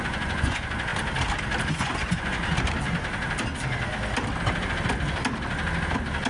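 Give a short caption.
Garbage truck engine running loud and steady at high revs, with a steady mechanical whine and scattered clanks.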